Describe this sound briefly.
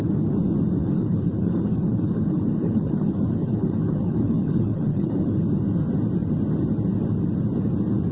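Cabin noise of a Boeing 737-800 climbing out after takeoff: a steady, low-pitched noise from its CFM56-7B engines and the airflow, heard inside the cabin.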